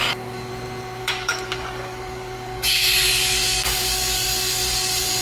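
Stainless steel parts clinking against each other three times in quick succession, then a TIG torch hissing steadily from about two and a half seconds in, with one sharp click a second after it starts. A steady electrical hum runs underneath.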